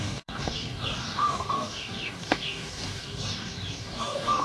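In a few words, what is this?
chicken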